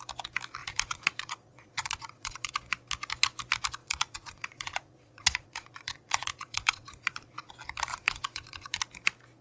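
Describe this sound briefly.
Typing on a Keychron K3 low-profile keyboard fitted with Keychron low-profile optical black linear switches and dampened with tape and foam: a dense, fast stream of key clacks with a few short pauses.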